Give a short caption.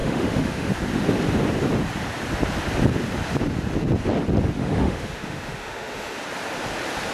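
Wind buffeting the microphone in irregular gusts over a steady rushing hiss of flowing water.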